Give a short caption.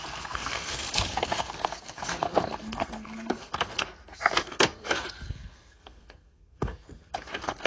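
A thin plastic shopping bag crinkling and rustling as it is handled, with sharp handling clicks. Later a steady mechanical hum whose pitch shifts in steps comes from the open Canon inkjet printer while it runs.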